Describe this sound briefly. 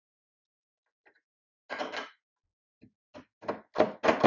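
Pfeifer single-barrel bassoon reed profiler: its cutting block is pushed back and forth over a piece of cane on the barrel.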